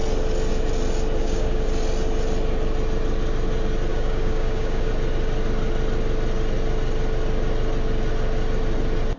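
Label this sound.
airbrush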